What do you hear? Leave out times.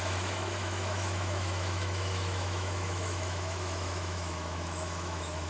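Diesel engine of a heavy earthmoving machine running steadily.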